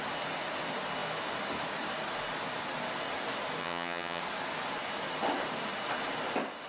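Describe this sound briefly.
Henry vacuum cleaner running with a steady rushing hiss, with a few short plastic knocks and clunks from handling.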